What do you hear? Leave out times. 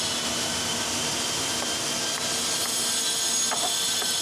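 Steady, loud whirring of a motor-driven machine with a high whine.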